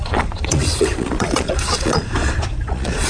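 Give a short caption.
Water slapping against the hull of a small boat over a steady low rumble, with scattered short clicks and knocks from a spinning rod and reel as a hooked fish is reeled in to the boat.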